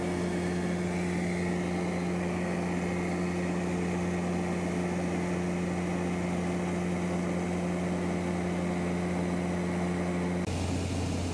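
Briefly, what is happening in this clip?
Steady drone of a propeller aircraft's engines heard from inside the cabin, a loud low hum with a few steady tones.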